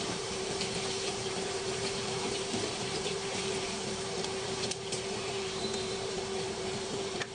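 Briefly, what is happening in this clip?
Pork ribs simmering in a dark sauce in a nonstick wok, giving a steady hiss of bubbling over a steady hum. A plastic spoon stirs and scrapes through the ribs, with a few light knocks.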